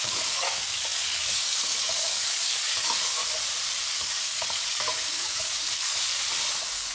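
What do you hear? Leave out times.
Spiced pasta and vegetables sizzling in a frying pan with a steady hiss while a spatula stirs them, with short scrapes and taps of the spatula against the pan.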